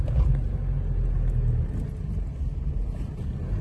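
Nissan Frontier 4x4 pickup driving on beach sand, heard from inside the cab: a steady low rumble of engine and tyres.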